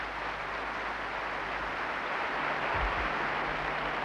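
A large audience applauding, a steady even clapping that swells slightly.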